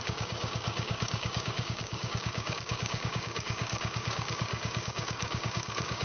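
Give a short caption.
Honda Splendor motorcycle's single-cylinder four-stroke engine idling in gear, with an even, rapid pulsing beat, while the drive chain runs over the sprockets.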